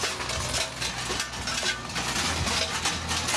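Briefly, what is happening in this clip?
Large Krampus bells worn by the parade runners clanging and jangling without pause, a dense clatter of metallic strokes over a low steady drone.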